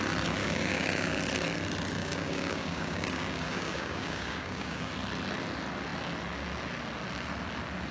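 Bandolero race cars' small single-cylinder engines running at racing speed in a pack, a steady buzzing drone. It is loudest as the cars pass close at the start and slowly fades as they pull away.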